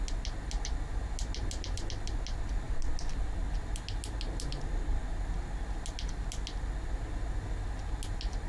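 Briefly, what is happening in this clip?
Small control buttons clicking in quick runs of two to eight short, dry clicks, pressed to step through a video camera's on-screen settings menu, over a faint steady low hum.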